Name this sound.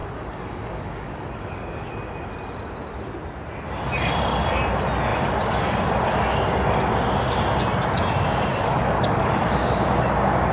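birds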